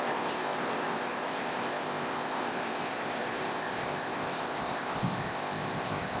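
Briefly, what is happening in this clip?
Steady rushing of a swollen, muddy river in flood after a typhoon.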